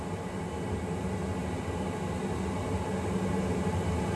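Okamoto ACC-818NC surface grinder running, its wheel spinning just above the workpiece without cutting: a steady low machine hum.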